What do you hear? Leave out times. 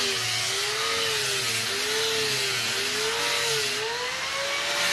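Hand-held angle grinder with a sanding disc, sanding a wooden frame.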